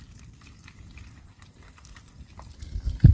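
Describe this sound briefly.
Dry twigs being gathered and handled beside a small wood fire: scattered light snaps and knocks.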